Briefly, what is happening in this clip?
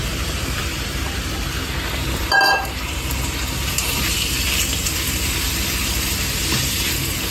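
Diced chicken and bacon sizzling as they start to fry in a stainless steel pan, stirred with a silicone spatula.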